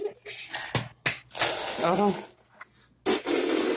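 Soft, sticky slime being squeezed and kneaded by hand on a tabletop, giving wet squelching and rubbing noises, with short bits of a child's voice between them.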